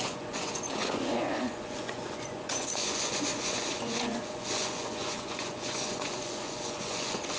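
Hands stuffing clothes and gear into a nylon backpack, with the fabric rustling and scrunching and a few soft knocks as items are pushed into place.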